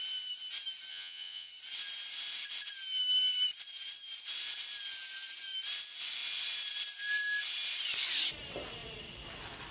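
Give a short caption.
Bosch plunge router with a template bit running and routing out a blind pocket in plywood.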